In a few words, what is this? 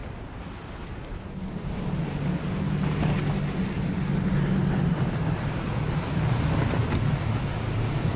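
boat engine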